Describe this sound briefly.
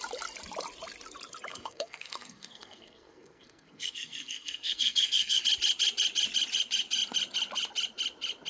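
Birds calling.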